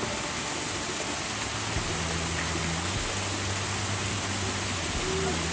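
Water pouring steadily off an artificial rock-wall waterfall and splashing into a shallow pool. A faint low hum sits underneath from about two seconds in.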